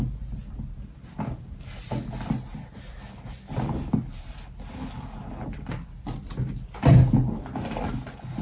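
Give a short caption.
A handbag being packed: rustling and handling noises as a book and a makeup pouch go into a tote bag.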